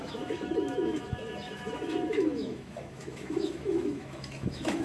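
Domestic pigeons cooing over and over, low rolling coos following one another every half second or so.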